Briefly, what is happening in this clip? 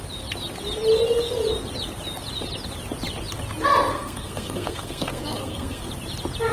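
Domestic ducklings peeping in a steady, faint chatter as they feed, with scattered lower clucking fowl calls.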